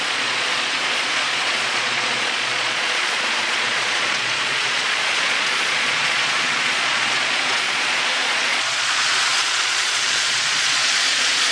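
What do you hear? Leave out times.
HO scale model trains running on layout track: a steady hissing rattle of wheels rolling on rail with a faint low hum underneath.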